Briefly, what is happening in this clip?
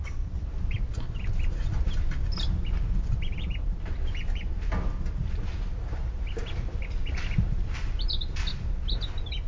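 Baby chicks and other young poultry peeping in short, high chirps dotted throughout.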